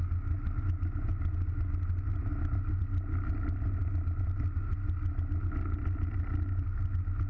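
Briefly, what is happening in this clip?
Polaris snowmobile engine running, heard from a camera on the sled's hood.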